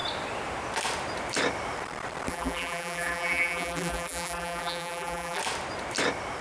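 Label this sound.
forest ambience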